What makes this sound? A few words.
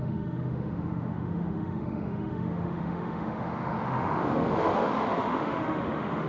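traffic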